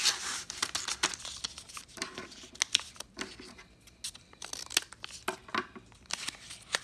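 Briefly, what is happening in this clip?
Paper being torn and crinkled as a homemade paper bag is opened, in long rustling stretches broken by clicks and taps of small objects being handled.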